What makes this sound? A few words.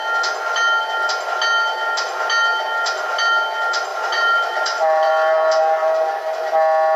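model train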